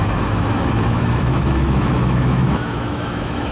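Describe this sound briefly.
A car passing on the street.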